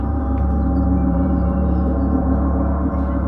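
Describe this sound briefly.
Paiste 34-inch Symphonic gong played with two felt mallets.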